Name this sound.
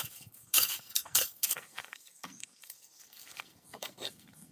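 shovel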